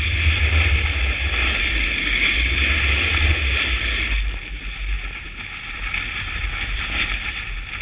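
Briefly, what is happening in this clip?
Steady hiss of sliding over packed snow on a ski slope, with wind rumbling on the microphone.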